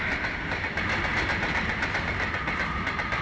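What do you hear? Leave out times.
A loaded freight train of open wagons running past.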